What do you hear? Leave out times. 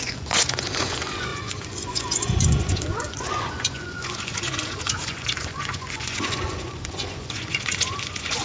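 Light crackling and crinkling as cooking oil is poured from a plastic bag into a hot frying pan over a wood fire.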